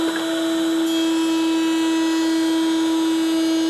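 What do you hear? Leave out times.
Router in a router table spinning up with a rising whine, running at a steady high pitch while a workpiece is fed past a 45-degree chamfer bit to cut a chamfer, with rougher cutting noise during the passes.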